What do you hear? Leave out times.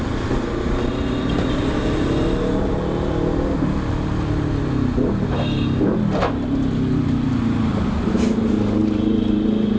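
Bajaj Dominar 400's single-cylinder engine riding through stop-and-go traffic, its pitch rising and falling again and again as the throttle is opened and closed.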